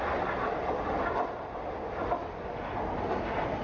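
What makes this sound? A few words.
subway train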